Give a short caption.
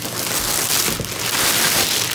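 Clear plastic liner crinkling and rustling as hands pull it back inside a cardboard box.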